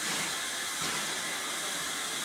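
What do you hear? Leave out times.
Steam locomotive hissing steam steadily.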